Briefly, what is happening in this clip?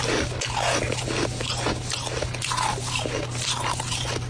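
Freezer frost being bitten and chewed close to the microphone: many irregular crisp crunches, over a steady low hum.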